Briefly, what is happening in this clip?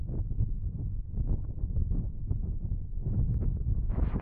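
Wind buffeting a handheld phone's microphone, a loud, uneven low rumble.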